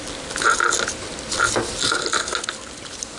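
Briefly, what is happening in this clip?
Paper card embellishments being handled and pressed into place by fingers close to the microphone: irregular crinkling and rustling with a few sharp crackles.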